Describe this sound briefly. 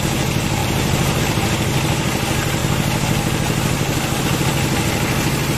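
Band sawmill running as its vertical blade rips lengthwise through a teak log on the carriage: a steady, unbroken mechanical drone from the machine's drive, its pitch wavering slightly under the cutting load.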